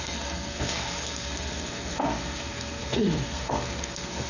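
Wooden spatula stirring and scraping vegetable fried rice in a nonstick frying pan over a lowered flame, with a faint sizzle. A sharp knock of the spatula against the pan comes about two seconds in, followed by a couple of short scrapes a second later.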